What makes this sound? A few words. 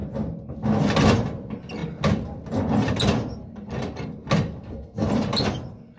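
car engine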